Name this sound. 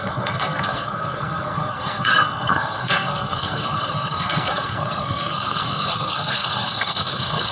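frying pan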